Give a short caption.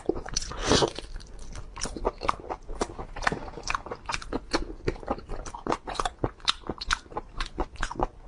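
Close-miked eating of a large raw prawn: wet sucking and slurping at the head and shell, with crunching, biting and chewing clicks in between.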